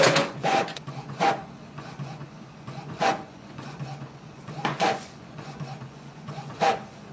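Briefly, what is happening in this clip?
Epson Expression Home inkjet printer printing a print-head alignment pattern.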